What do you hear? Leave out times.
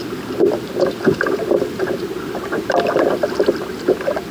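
Small waves lapping and slapping against a plastic kayak hull, a quick, irregular patter of splashes and knocks.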